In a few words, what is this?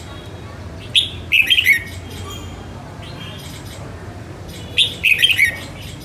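bulbul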